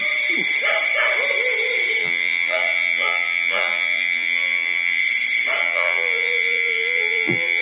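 Newborn puppies whimpering while nursing: a string of short, high squeaky whimpers, then one longer whine of over a second near the end. A steady high-pitched tone runs underneath.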